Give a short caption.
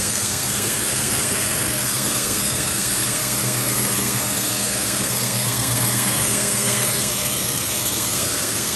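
Pressure washer running, its motor humming steadily under the loud hiss of the water jet spraying against a car's side.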